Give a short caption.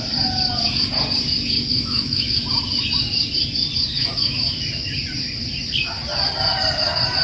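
Insects trilling steadily at a high pitch, joined now and then by a faster pulsing chirp.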